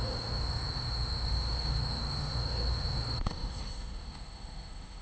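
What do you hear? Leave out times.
Night insect chorus, a constant high-pitched trill, over a low rumble.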